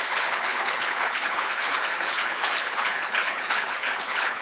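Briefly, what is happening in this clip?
Audience applauding, a dense, steady clapping louder than the talk around it.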